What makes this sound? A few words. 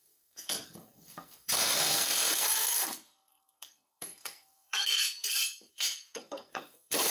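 impact wrench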